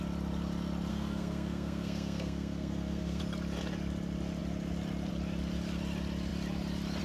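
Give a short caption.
Water pouring from a small garden waterfall spout and splashing into a shallow pool, over the steady drone of a small portable petrol generator.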